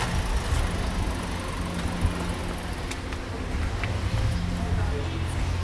Max Josephstrasse, Mannheim - Kasimir Malewitsch walk, eight red rectangles
after the rain, praying